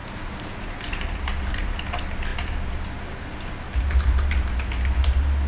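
Typing on a computer keyboard: a quick run of keystroke clicks with a low rumble underneath, starting about a second in and stopping shortly before the end.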